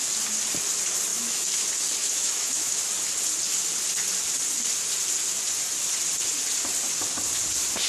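Steady rain falling: an even hiss.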